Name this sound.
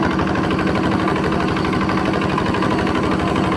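boat engine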